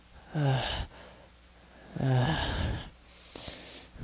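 A low voice gasping for breath: three long, voiced out-breaths about a second and a half apart, each falling in pitch, with a faint in-breath between the second and third.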